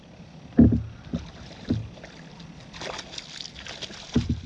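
A hooked crappie splashing at the water's surface beside a boat as it is hauled in, with a spell of spattering splashes about three seconds in. Several dull thumps come before and after the splashing.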